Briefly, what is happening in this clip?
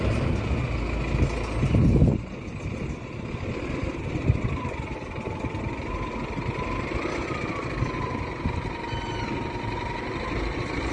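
Wheel loader's diesel engine running.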